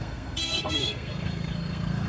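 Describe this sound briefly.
Busy town-centre traffic heard from a moving scooter: a steady low rumble of engines and road.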